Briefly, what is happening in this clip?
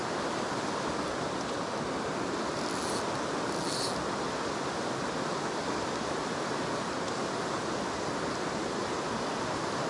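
Steady rushing of fast river rapids over rocks.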